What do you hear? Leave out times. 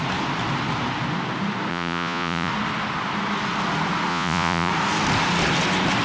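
A Mitsubishi Lancer Evolution X rally car's turbocharged four-cylinder engine runs hard while the car drifts, with a steady hiss of tyres sliding over the arena floor.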